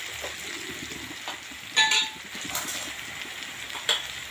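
Chopped onion and tomato frying and sizzling in oil in a pan. A sharp metallic clink with a short ring comes about two seconds in, and a smaller one near the end.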